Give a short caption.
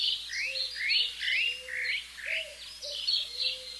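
Small birds chirping busily, with many quick, high, overlapping chirps and sweeping notes.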